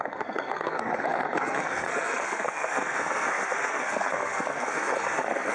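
Many fireworks and firecrackers going off at once: a dense, continuous crackling and popping with no single bang standing out. A steady hiss joins about one and a half seconds in.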